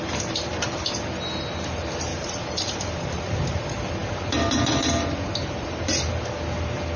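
Sweet rava appam deep-frying in hot oil in a small kadai, a steady light sizzle and crackle. About four and a half seconds in, a quick run of metal clinks from the ladle against the pan and the steel plate, then one more clink a second later.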